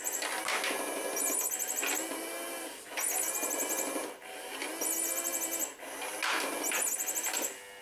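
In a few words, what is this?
cat toy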